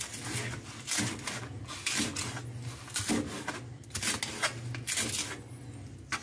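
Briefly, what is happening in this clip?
Kitchen knife cutting green onions on a plastic cutting board.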